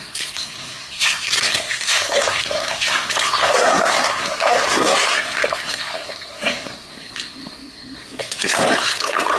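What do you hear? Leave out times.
Splashing and sloshing in shallow, muddy pond water as large fish are caught by hand and handled in a plastic basin.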